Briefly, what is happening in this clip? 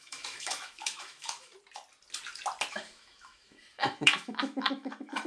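A baby slapping the bathwater hard with her hands in a plastic infant bath, a quick run of smacking splashes.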